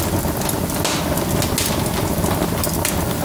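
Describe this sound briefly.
Wood fire burning in a fireplace.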